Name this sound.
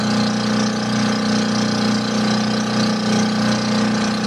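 boat engine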